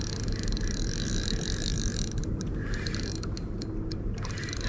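Spinning reel being worked against a hooked fish, its gears giving a steady whir.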